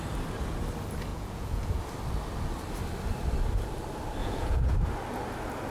Ukraine / Vinnytsia / project Alley 12,7 / sound #9 / Central bridge